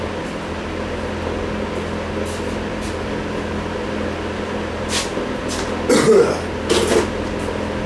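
Steady electrical hum and fan-like noise in a workshop, with a few brief knocks and clattering sounds about four and a half to six and a half seconds in.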